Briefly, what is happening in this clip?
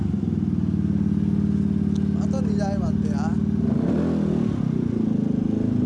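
2013 Yamaha Cygnus-X SR scooter's single-cylinder four-stroke engine idling steadily through a Realize Racing aftermarket muffler, with voices now and then in the background.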